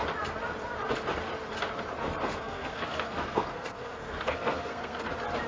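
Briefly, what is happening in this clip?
Moha 41 electric railcar running along the line, heard from inside the front of the car: wheels click over rail joints at irregular intervals over a steady running rumble. A steady motor-and-gear whine climbs slowly in pitch as the car gathers speed.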